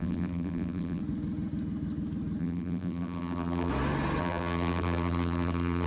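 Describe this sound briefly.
Rebuilt Suzuki DF60A three-cylinder four-stroke outboard running steadily at idle after its rebuild from a saltwater sinking.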